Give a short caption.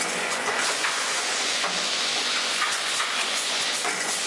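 Makum four-lane shot glass filling machine running.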